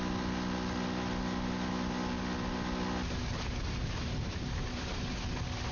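Motorboat running at speed: a steady engine tone over a loud rush of wind and water. A little over two and a half seconds in, the engine tone drops out and only the rushing noise is left.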